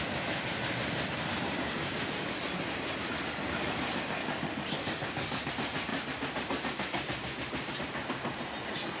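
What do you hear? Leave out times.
Freight train of boxcars and flatcars rolling past at close range: a steady rumble of the cars with the wheels clicking over rail joints.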